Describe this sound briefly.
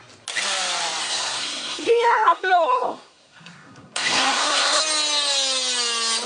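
Electric angle grinder with a cutoff disc spinning up and cutting through a steel control cable on an outboard, throwing sparks. It runs in two bursts.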